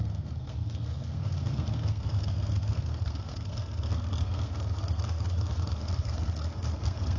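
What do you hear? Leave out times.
Turbocharged Ford Fairmont station wagon's engine idling steadily at the drag strip.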